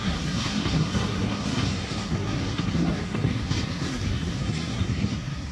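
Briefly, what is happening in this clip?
Narrow-gauge steam tank locomotive LYD, a 2-6-2T, hauling a train of coaches past on the track.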